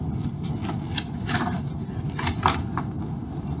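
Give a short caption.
Folded paper leaflets being handled and unfolded: irregular crisp rustles and crinkles of paper, over a low steady background hum.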